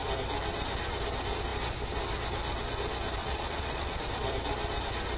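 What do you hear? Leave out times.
Hiss and crackle of a replayed field recording over a steady low electrical hum, with no clear voice standing out.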